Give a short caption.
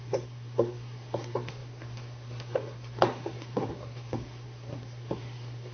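Scattered sharp clicks and knocks of a screwdriver and metal parts as the wiper linkage arm is snapped back onto the new windshield wiper motor of a 1995 Jeep Wrangler YJ, over a steady low hum.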